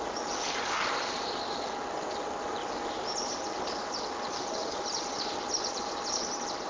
Girardot, Cundinamarca, Colombia - Amanece Girargot 5:45 am
Recorder placed in front of my window.